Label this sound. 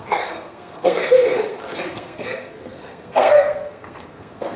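cough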